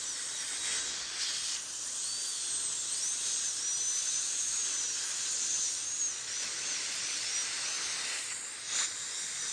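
Dental drill (handpiece with bur) whining as it cuts into a child's baby tooth. Its high whine wavers slightly in pitch over a steady hiss.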